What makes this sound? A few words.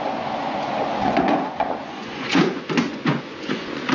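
pouring water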